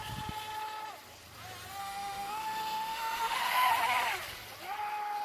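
Electric motor of a homemade rigger RC boat whining at speed. The whine drops away about half a second in, climbs back up, and is loudest around three and a half seconds in with a rush of spray and a falling pitch as the boat passes close, then dips briefly and returns.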